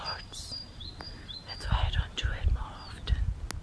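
A woman's quiet, breathy voice, close to a whisper, with faint short high chirps in the first half. A single sharp click sounds just before the sound cuts off.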